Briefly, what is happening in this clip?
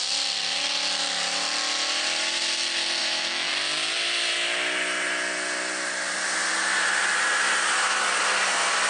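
Supercharged pulling-truck engine under full throttle, dragging a pulling sled.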